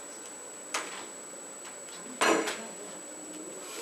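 Objects being handled and set down at a desk: a light knock about a second in, then a louder clattering knock with a short rattle about a second and a half later, over a faint steady high-pitched whine.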